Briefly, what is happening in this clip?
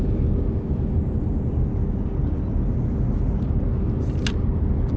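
Steady low rumble with a constant droning hum.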